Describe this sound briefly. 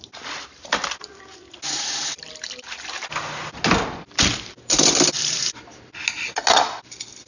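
Kitchen food-prep sounds: spice jars tipped and shaken over mixing bowls, a measuring spoon clinking against a stainless steel bowl, and oil poured, heard as a string of short, separate noises.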